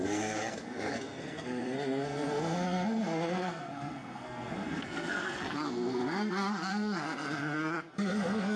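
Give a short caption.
Several motocross bike engines revving hard through a dirt corner, their pitch climbing and falling over and over as the riders open and close the throttle and shift.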